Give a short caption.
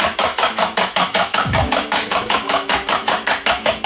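Two eggs being beaten with a fork in a stainless steel bowl.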